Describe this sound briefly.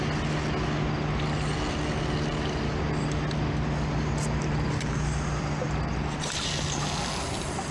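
Steady drone of a distant engine.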